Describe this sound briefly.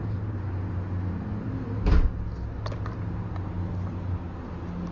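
A large hard-plastic toy blaster being handled and turned over.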